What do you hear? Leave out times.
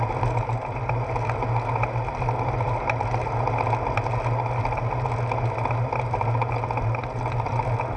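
Steady rumble of wind and road vibration on a handlebar-mounted GoPro Hero 4 while riding a bicycle along a paved path.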